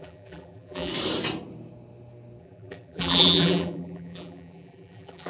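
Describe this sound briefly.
Fireplace glass doors and mesh screen being handled, with a few clanks and scrapes.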